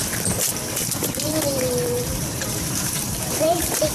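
A faint, drawn-out voice sound in the background, with scattered small clicks and rustles of handling.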